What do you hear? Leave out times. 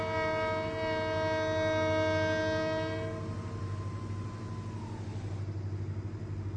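Multi-chime air horn of a TCDD DE 33000-class diesel-electric freight locomotive, built to the EMD GT26CW-2 design, sounding two long chord blasts as a level-crossing warning.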